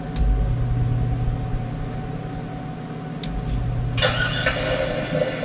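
A small knife blade scraping and shaving at the chipped edge of a revolver grip panel, starting about four seconds in, after a couple of faint clicks and low handling bumps.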